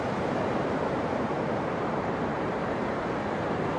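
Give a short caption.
Ocean surf washing steadily onto a beach.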